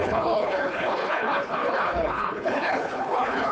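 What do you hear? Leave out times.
Indistinct chatter: several men talking over one another in a crowded room.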